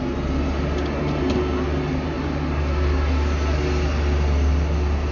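Steady low mechanical hum, like a fan or air conditioner running, with a few faint clicks about one to one and a half seconds in.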